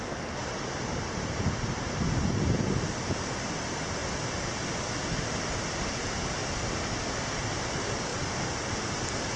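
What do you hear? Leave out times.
Steady rushing of a rocky mountain river's white water, an even, unbroken wash of noise.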